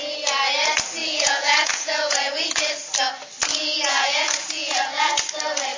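A group of young girls singing together, with sharp hand claps landing every half second or so.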